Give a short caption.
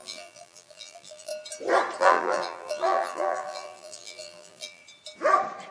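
A dog barking repeatedly.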